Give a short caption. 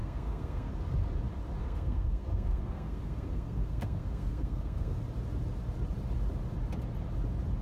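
Steady road noise inside a car driving on a rain-soaked road: a low rumble of engine and tyres with a fainter hiss of wet pavement, and an occasional light tick.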